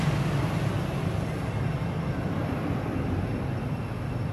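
A steady low rumble, with a brief high tone right at the start.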